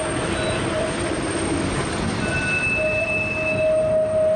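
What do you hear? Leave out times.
Open-top heritage tram running along street track.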